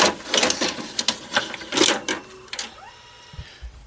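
Mechanical clattering: a quick run of clicks and rattles for about two seconds, then a fainter whir with a short rising tone.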